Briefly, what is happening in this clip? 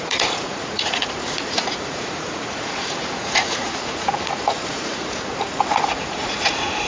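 Sharp clicks and taps of a hard plastic toy figure being handled.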